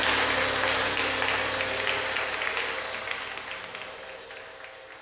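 A crowd applauding, a dense patter of many hands clapping, fading out steadily to near silence by the end.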